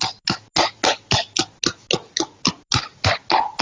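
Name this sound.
massage balls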